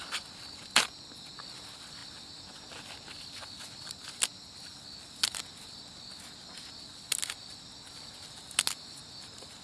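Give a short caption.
Crickets chirping steadily in the background.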